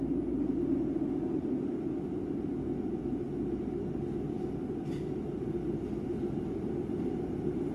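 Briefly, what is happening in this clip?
Nagoya Municipal Subway 5050-series train running through the single-track shield tunnel, heard from inside the car: a loud, steady rumble of the train in the tight tunnel.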